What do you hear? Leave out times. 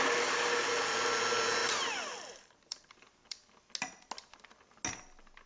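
Electric hand mixer whirring as its wire beaters whip a cream mixture in a glass bowl.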